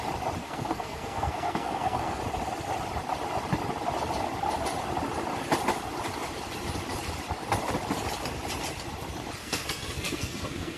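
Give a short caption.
Passenger train running on jointed track, heard from inside a carriage at the window: steady wheel rumble with repeated clickety-clack of the rail joints.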